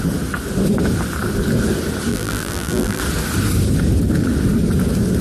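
Heavy thunderstorm rain with a low rumble underneath that swells and eases, and scattered sharp taps of drops.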